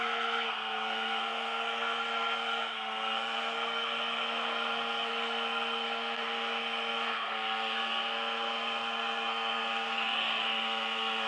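Detroit Diesel 6V92 two-stroke V6 diesel in a cab-over semi tractor, held at high, steady revs during a burnout while the drive tyres spin. The pitch sags briefly about half a second in, about two and a half seconds in and about seven seconds in, then holds again.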